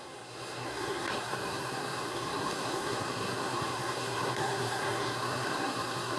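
Chopped onion and garlic sautéing in oil in a stainless steel pot: a steady sizzle with a faint hum, and a single tap of the spatula against the pot about a second in.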